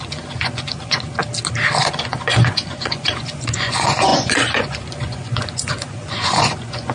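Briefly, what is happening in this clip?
Close-up eating sounds: slurping chewy spicy jjolmyeon noodles and chewing pork belly, in irregular wet smacks and clicks, with a faint steady hum underneath.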